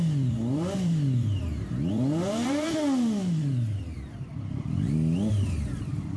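Sportbike engine revved in throttle blips while standing still, over other motorcycles idling. There are four revs: two quick ones at the start, one long climb and fall in the middle, and a short one near the end.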